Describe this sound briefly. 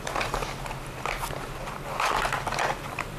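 Cardboard packaging of a bicycle light handled and opened by hand: scattered taps, scrapes and crinkles of the paperboard box and its card insert, with three sharper knocks spread through, over a faint steady low hum.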